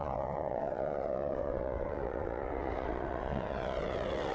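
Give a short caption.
Kingtech K80 turbine of a model MB-339 jet making a fast low pass.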